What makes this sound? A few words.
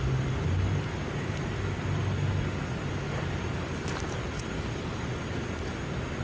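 engine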